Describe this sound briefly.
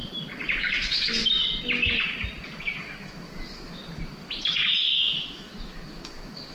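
Birds calling.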